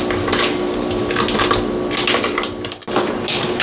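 Scattered light clicks and crinkles of a paper butter wrapper being peeled off a stick of butter, over a faint steady hum. The sound drops out briefly about three seconds in.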